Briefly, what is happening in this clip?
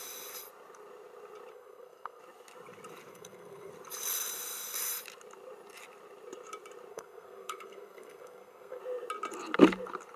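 Scuba diver breathing underwater.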